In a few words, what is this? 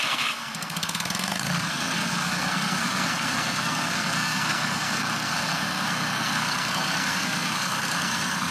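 tractor engine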